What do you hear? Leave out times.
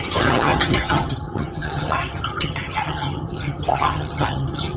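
Water splashing and sloshing in a plastic basin as a chihuahua is bathed by hand.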